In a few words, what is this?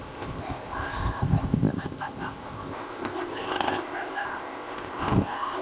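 horse hooves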